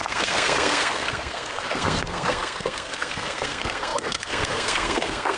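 Fat-tyre bike riding through the shallow water of a river channel: continuous splashing and rushing water, with a few sharp knocks along the way.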